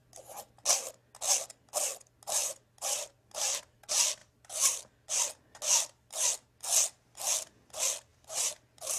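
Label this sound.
paintbrush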